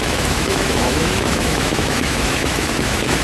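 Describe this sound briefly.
Steady rain falling on leaves and wet paving: a dense patter of many separate drop hits.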